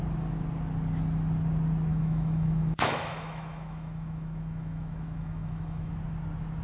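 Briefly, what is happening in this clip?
Three single revolver shots fired with black-powder blanks for mounted shooting. Each is a sharp crack with a short echo.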